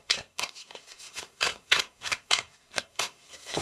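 A deck of tarot cards being shuffled by hand: a run of quick, irregular card slaps and riffles, several a second.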